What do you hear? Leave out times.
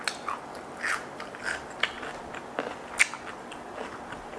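Close-miked eating: crisp bites, crunching and chewing of fried chicken and petai beans, with many sharp irregular clicks and crackles as petai pods are split open and the chicken is torn apart by hand.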